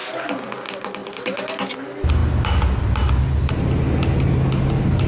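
A pointed hand tool scratching and tapping on a small steel block, making light, irregular clicks. A low hum comes in about two seconds in and stops near the end.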